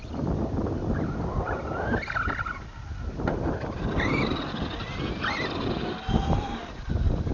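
Arrma Granite 4x4 Mega RC monster truck's brushless motor (Castle Creations Sidewinder 4 on 2S) whining as it revs up and down in short rising and falling bursts. Wind rumbles on the microphone underneath, loudest near the end.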